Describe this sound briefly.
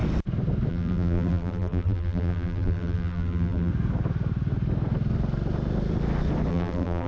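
Bajaj Dominar 400's single-cylinder engine running steadily on the move, with wind noise on the microphone.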